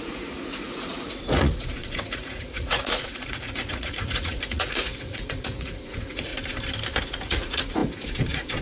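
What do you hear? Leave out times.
Metal parts and hand tools clinking and clicking against the steady hum of a car repair shop.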